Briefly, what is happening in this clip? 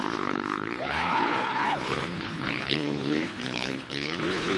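Several motocross dirt bike engines revving up and down over and over as the bikes accelerate, shift and pass on the track.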